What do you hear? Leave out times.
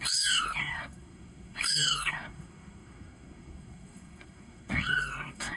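Newborn Exotic Shorthair kittens mewing.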